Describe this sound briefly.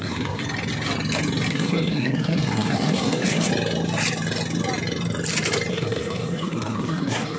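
Small boat engine running steadily in a low hum, with a few light knocks and clicks.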